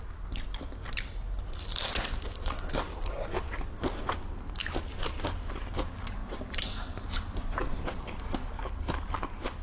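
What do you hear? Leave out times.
Close-miked biting and chewing of a crunchy hard-shell taco: irregular sharp crunches of the corn shell between chewing sounds.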